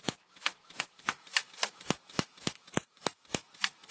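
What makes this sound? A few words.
airsoft gun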